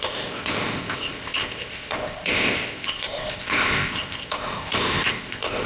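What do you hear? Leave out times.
Hammer striking a driver to knock the old outer bearing race out of a classic Mini's front hub upright.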